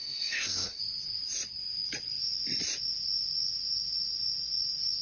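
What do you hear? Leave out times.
Crickets chirring steadily, with irregular sharp clicks and crackles scattered throughout.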